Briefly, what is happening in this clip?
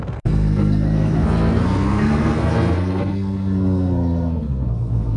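Maxi-scooter engine running hard during a wheelie, a rushing noisy sound.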